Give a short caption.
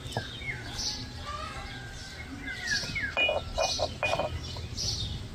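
Small birds chirping over a steady, pulsing high insect call, with several sharp clinks and knocks scattered through, the loudest of them short and ringing.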